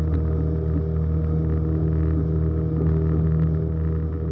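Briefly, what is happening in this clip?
Small fishing boat's engine running steadily, close to the microphone, with an even low drone and no change in speed.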